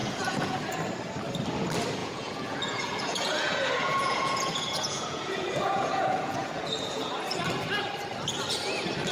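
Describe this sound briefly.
Basketball bouncing on a hardwood gym court during play, sharp knocks every so often, with players and onlookers calling out in the large hall.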